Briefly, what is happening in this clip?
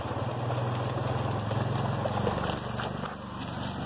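Side-by-side utility vehicle's engine running steadily while driving along a dirt trail.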